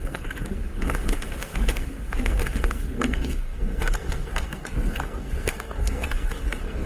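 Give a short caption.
Jeep Wrangler driving over rough ground: a low engine and road rumble with constant rattling and crunching clicks.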